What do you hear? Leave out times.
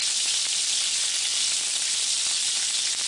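Chicken breasts frying in a cast-iron grill pan, a steady high sizzle.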